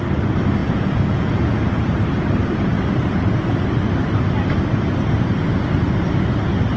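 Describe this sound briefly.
Steady rushing cabin noise of an Airbus A380 in flight, airflow and engine noise heard inside the passenger cabin, deep and even with no change.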